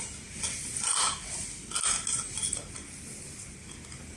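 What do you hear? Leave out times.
Hard plastic parts of a true union ball valve knocking, clicking and scraping against each other as they are handled and fitted into the valve body.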